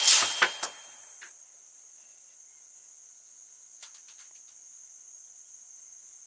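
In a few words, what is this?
rifle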